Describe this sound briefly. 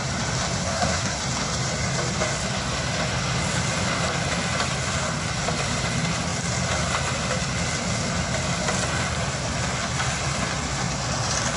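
Yanmar HS2000 sugarcane harvester's 187 hp diesel engine running steadily under load as it cuts cane and its elevator feeds chopped cane into a truck alongside. A constant mechanical din with a thin steady whine over it.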